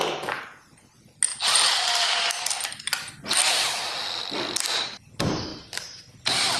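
Stanley SBH201D2K 18 V brushless cordless drill/driver running in short bursts as it drives a wood screw into a pine board without a pilot hole.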